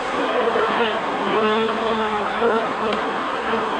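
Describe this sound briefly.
Honeybees buzzing at an opened hive: a faint, steady hum with a slightly wavering pitch.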